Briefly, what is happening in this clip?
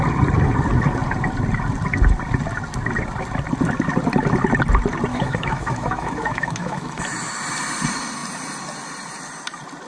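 A scuba diver breathing through a regulator, heard through an underwater camera housing.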